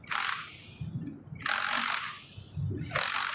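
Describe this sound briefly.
Cordless 20V power driver working on the top of an e-scooter's fork steerer tube (the headset fitting), run in a string of short bursts.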